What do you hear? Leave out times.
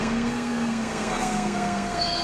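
Karosa B961E articulated city bus heard from inside the passenger compartment while driving.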